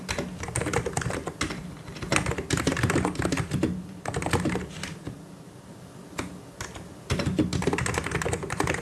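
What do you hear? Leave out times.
Typing on a mechanical keyboard with Korean-legend keycaps.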